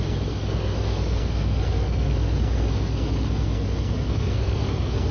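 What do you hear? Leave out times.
Powerful high-speed boat engines running flat out, a loud, deep, steady drone mixed with rushing wind and water spray.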